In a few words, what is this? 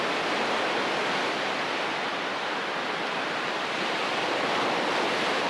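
surf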